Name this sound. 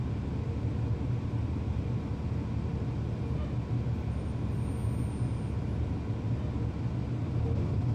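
bus engine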